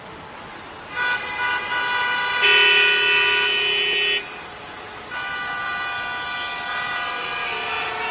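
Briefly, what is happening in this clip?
Vehicle horns honking in street traffic: several steady horn tones overlap.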